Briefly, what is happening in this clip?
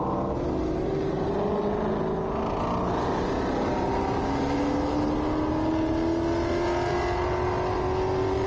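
Car engine and exhaust at full throttle in a roll race.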